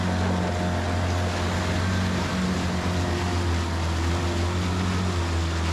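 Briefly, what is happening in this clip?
Outboard boat motors running steadily at speed, a continuous engine drone with a slight waver in pitch, over the rushing of rapids and the boats' wake.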